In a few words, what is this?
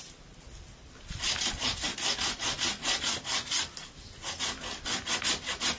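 hand saw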